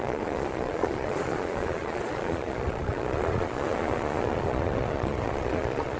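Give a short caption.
Sea waves washing and breaking around shoreline rocks, a steady hiss of surf that swells slightly now and then.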